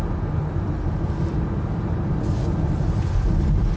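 Low, steady rumble of a car's road and engine noise heard from inside the cabin, with a brief swell in the rumble near the end.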